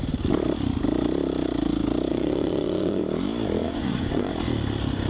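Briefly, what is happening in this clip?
2018 Yamaha YZ450F's single-cylinder four-stroke engine being ridden hard.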